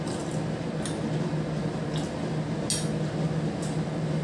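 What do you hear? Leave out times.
A metal spoon clinking a few times against a glass bowl and a steel pot as custard-powder slurry is spooned into heating milk and stirred, over a steady low hum.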